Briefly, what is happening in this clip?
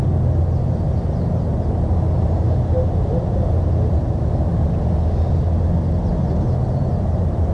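A steady low rumble with a few faint clicks over it.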